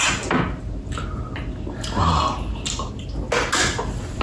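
Close-up eating sounds of amala and slimy okra soup eaten by hand: a few short wet mouth smacks, with a soft squelch about halfway through.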